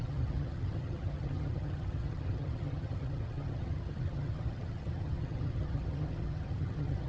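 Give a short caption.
Road noise inside a moving vehicle on a snow-covered highway: a steady low rumble of tyres and engine.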